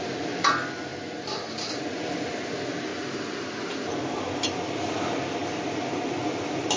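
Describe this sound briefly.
Steady mechanical hum over a wok of corn and egg soup with fish fillet simmering on the stove, broken by a few sharp clicks.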